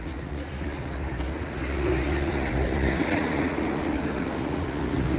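A motor vehicle passing, its engine hum growing louder about one and a half seconds in, over steady outdoor noise.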